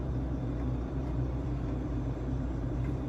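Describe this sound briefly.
Steady low mechanical hum with a faint hiss, the background of a kitchen with something running.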